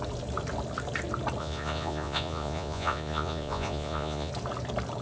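Thick kare-kare peanut sauce bubbling in a steel pot on a gas burner: many small, irregular pops over a steady low hum.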